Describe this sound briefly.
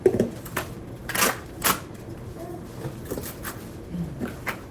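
Notched steel trowel scraping and combing through thinset mortar in short, irregular strokes.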